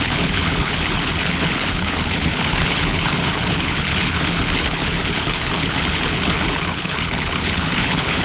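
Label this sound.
rain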